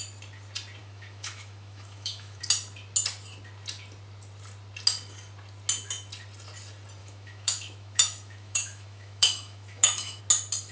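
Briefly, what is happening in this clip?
A spoon clinking and scraping in a glass bowl of bakso.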